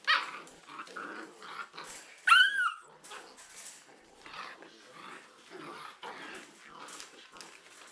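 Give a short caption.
A litter of seven-week-old Afghan hound puppies play-fighting over toys, with small growls and scuffling on blankets.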